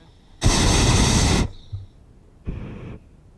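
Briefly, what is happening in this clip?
Hot air balloon propane burner fired in a run of short blasts.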